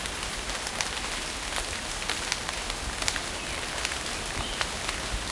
A light rain falls in a tropical forest of Reunion Island (near St Rose), with many sounds of drops hitting leaves, trunks, etc.
Recorded with : Zoom H1 stereo mic (1st gen)